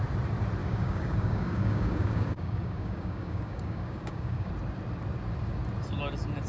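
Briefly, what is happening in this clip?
Steady low rumble of road and engine noise inside a car cruising on a motorway, with scattered light clicks.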